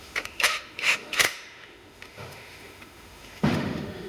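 Workshop tools and parts being handled: a quick run of four or five sharp clacks in the first second and a half, then one heavier thud about three and a half seconds in that dies away over most of a second.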